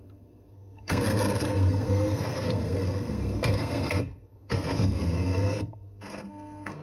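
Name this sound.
coffee grinder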